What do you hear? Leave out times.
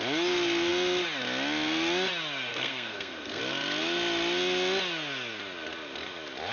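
Two-stroke Stihl chainsaw idling.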